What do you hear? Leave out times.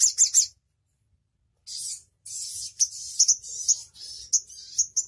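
Olive-backed sunbird (sogon ontong) singing.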